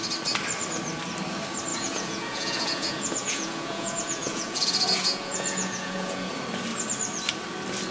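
A songbird singing the same short phrase over and over: a few quick, high, falling notes followed by a brief buzzy trill, repeated every second or two. A steady faint hum runs underneath.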